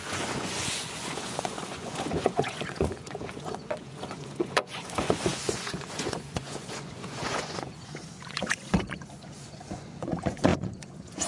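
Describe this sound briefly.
Hobie Outback pedal kayak moving on the water: water washing along the hull with scattered knocks and clunks from the boat and its gear.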